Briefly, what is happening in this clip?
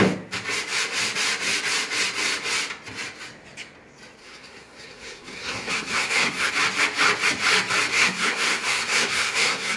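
Hand scrubbing the metal inside of a countertop mini oven, fast back-and-forth rubbing strokes over grime softened by an overnight soak in baking soda, lemon and degreaser.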